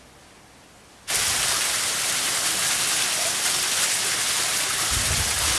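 Steady rushing noise, like running water, that starts abruptly about half a second in; a low rumble joins it near the end.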